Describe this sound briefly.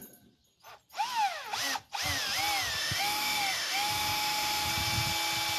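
Cordless drill boring a hole into a dummy egg.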